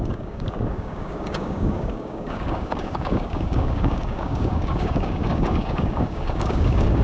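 Wind buffeting the microphone of a camera on a moving e-bike, a heavy rumble that grows stronger about two and a half seconds in as the bike rides a rough grass trail. Frequent clicks and rattles run through it.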